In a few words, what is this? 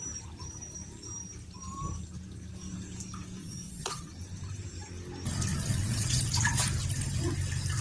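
water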